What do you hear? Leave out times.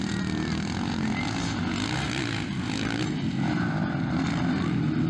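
Motocross dirt bike engines revving hard as the bikes race past on a dirt track, the engine note rising and falling through the gears.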